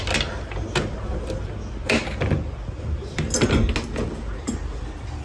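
Metal slide-bolt latch and bars of an EcoFlex dog crate door clicking and rattling as the crate is unlatched and pulled open. There is a run of sharp clicks, the loudest about one and a half seconds in, then a cluster of rattles near four seconds.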